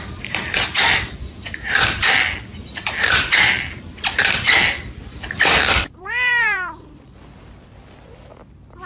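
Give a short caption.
Cats calling: first a quick run of short high cries.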